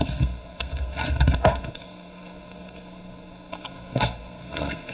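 Magnets and a small metal piece being handled on a table, clicking and knocking: a run of light clicks in the first two seconds ending in one sharp click, then a single sharp click about four seconds in.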